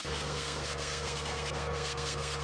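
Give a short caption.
Angle grinder grinding on a steel truck frame, running on and off with brief dips in between.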